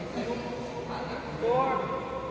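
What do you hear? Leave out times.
Voices talking and calling out in a large indoor sports hall.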